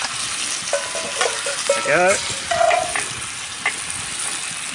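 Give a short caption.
Metal ladle and spoons clinking and scraping against a steaming pot of soup and metal mess tins as food is served out, a scatter of short clinks over a steady hiss.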